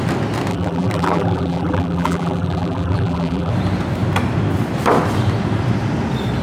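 Clear plastic blister packaging clicking and knocking a few times as it is handled and set down, the loudest knock about four and a half seconds in, over a steady low background rumble.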